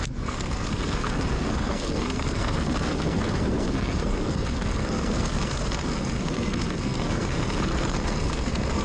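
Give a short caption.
Steady loud rush of wind buffeting a chest-mounted action camera and mountain bike tyres rumbling over a dirt trail on a fast descent.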